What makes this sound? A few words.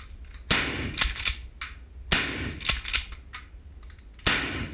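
shotgun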